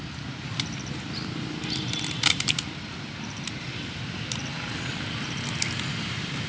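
Clear adhesive tape being pulled off the roll and wound around a wooden stick: scattered sharp clicks and short crackles, the loudest cluster about two and a half seconds in, over a steady low rumble.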